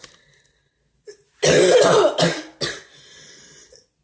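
A person coughing hard and close to the microphone: a fit of several loud coughs about one and a half seconds in, and another cough near the end.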